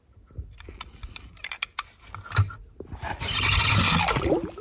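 Plastic toy cars knocking and clicking as they are handled, then a louder scraping, rushing noise for about a second near the end.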